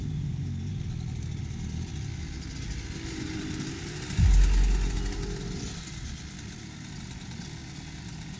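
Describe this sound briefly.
Two dirt bike engines running and revving as the bikes ride up a dirt track, their pitch rising and falling.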